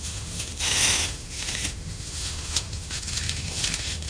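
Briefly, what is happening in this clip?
Dry fallen leaves crackling and rustling in irregular bursts as macaques forage and move through the leaf litter, with a few louder crunches.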